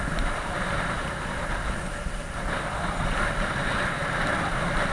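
Steady wind rush on an action camera's microphone while riding a mountain bike, with the tyres rolling on a tarmac lane as a low, even rumble.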